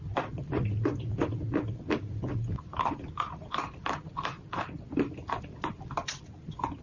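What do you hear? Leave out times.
Dry clay chunks being bitten and chewed: a fast, continuous run of crunches with several louder, sharper cracks among them.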